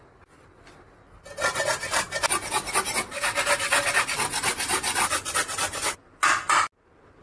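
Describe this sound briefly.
Dried coconut being grated on a stainless-steel hand grater.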